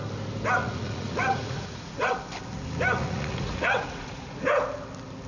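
A dog barking in a steady series, about seven barks a little under a second apart, each dropping in pitch, stopping about four and a half seconds in. It is alert barking at a delivery truck backing up to the house.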